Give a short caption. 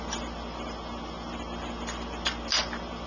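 Plastic toy shotgun shells pushed into the loading port of a toy shotgun: scattered plastic clicks and taps.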